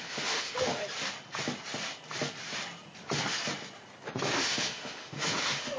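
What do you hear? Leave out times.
People jumping and landing on a trampoline: irregular thumps of bodies hitting the jumping mat.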